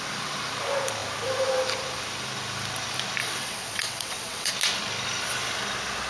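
Protective plastic film being handled and peeled off a new iPhone 3G: a few sharp crackles and clicks about three and a half to four and a half seconds in, the last the loudest, over a low steady hum. A short faint tone sounds about half a second in.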